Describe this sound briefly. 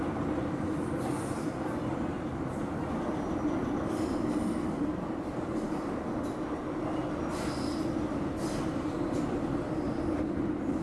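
MTR Metro Cammell M-Train EMU motor car running at speed between stations, heard from on board: a steady rumble of wheels on rail and running gear.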